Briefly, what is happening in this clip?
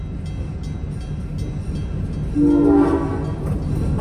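A locomotive blows its horn.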